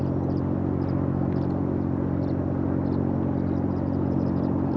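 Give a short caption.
The lake freighter Tecumseh's engines running as it passes.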